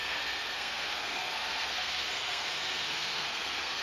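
A steady, even hiss with a faint low hum underneath, unchanging throughout.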